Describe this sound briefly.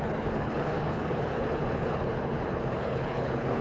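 Bus engine running steadily with road noise, heard from inside the passenger cabin: a constant low drone with an even hum.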